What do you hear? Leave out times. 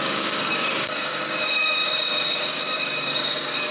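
Butcher's meat band saw running, its blade cutting through a rack of beef rib bones; a steady machine whine whose tone shifts several times as the cuts go on.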